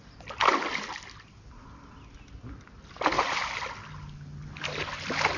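Three splashes and sloshes of creek water, about two seconds apart, over a quiet trickling stream. A faint low steady hum comes in about three and a half seconds in.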